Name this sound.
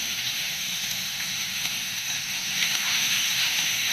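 frying onions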